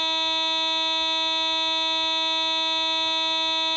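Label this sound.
car horn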